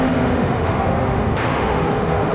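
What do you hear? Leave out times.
Subway train running in the station, a steady rumble with a faint whine. A few sharp knocks cut through it.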